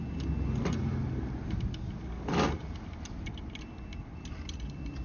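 A motor vehicle engine idling with a steady low rumble, with a faint high steady tone coming and going over it and one sharp knock about two and a half seconds in.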